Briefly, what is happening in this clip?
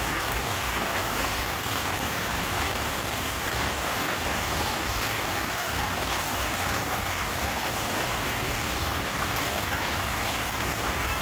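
Steady rain falling on a heavy-duty waterproof tarp overhead, with water running and dripping off its edge.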